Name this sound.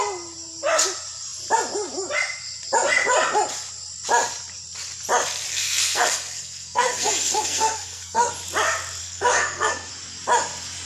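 dog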